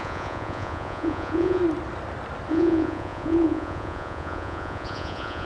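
Great horned owl hooting: a deep series of four hoots, a short one followed by three longer ones, starting about a second in and lasting about two and a half seconds.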